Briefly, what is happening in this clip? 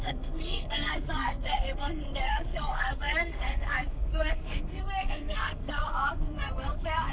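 Steady low rumble of a road vehicle, heard from inside the cabin under continuous talking.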